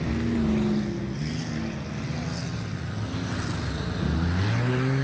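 Four-cylinder street stock race cars running on a dirt oval, their engines rising and falling in pitch through the turns. About four seconds in, one engine climbs sharply in pitch as a car accelerates.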